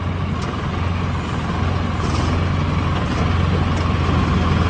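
Farm tractor's diesel engine running steadily, heard from the driver's seat, slowly getting a little louder.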